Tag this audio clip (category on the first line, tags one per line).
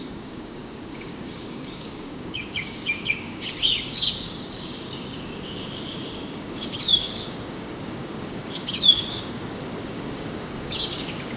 Soundscapes > Nature
natural-soundscape
field-recording
raspberry-pi
soundscape
Dendrophone
alice-holt-forest
data-to-sound
phenological-recording
sound-installation
nature